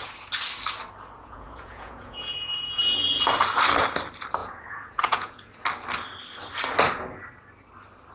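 Tailor's chalk scraping along a folded strip of stiff buckram, with crackling and rustling as the buckram is handled. It comes in several scratchy strokes, with a brief high squeak about two and a half seconds in.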